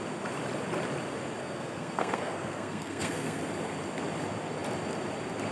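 Steady rushing of a shallow river flowing over stones, with a couple of faint brief clicks near the middle.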